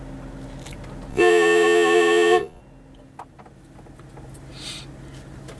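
Car horn sounded in one long, steady blast of just over a second, starting about a second in. It is a call to the household to come and open the gate.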